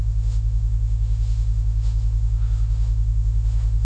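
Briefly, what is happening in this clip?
A low, steady drone with a fast even pulse, the sound-design bed of a horror film, with faint scattered ticks and rustles above it.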